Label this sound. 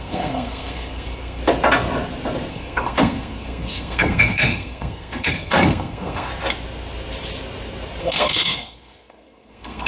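air hammer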